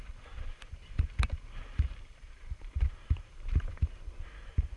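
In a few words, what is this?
mountain bike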